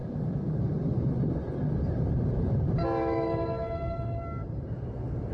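A train running with a steady low rumble that swells toward the middle, and a short blast of its multi-chime air horn a little under three seconds in, most notes stopping within a second and a couple lingering a moment longer.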